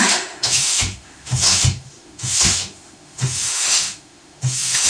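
A cloth wiping across the top of a wardrobe in repeated short swishing strokes, about one a second, some with a light knock against the panel.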